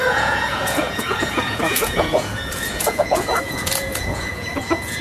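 Domestic chickens clucking in short, irregular calls.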